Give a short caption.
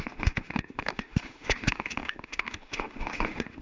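Irregular crunching and crackling from a small dog, a Schipperke, moving over gravel and dry brush, heard close up through a camera strapped to its chest: paws scuffing stones and the mount knocking.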